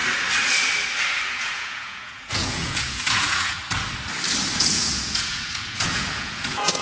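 Skateboard wheels rolling over indoor wooden ramps, with the thuds of a skater's fall and several sharp board impacts and landings on the ramp surface. Near the end a held tone of several pitches comes in.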